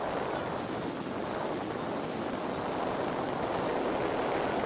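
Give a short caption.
Wind rushing over the microphone and water spray hissing on board a boat running at high speed across open sea.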